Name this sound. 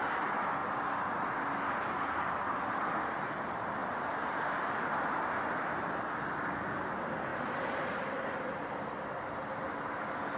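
road traffic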